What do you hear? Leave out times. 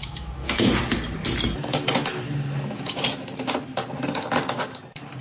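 Power drill running in short bursts into a plywood corner joint, three runs with a whine.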